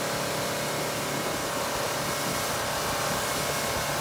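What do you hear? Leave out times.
Outboard-powered fishing boat running at speed: a steady engine hum under rushing water off the hull and wind on the microphone.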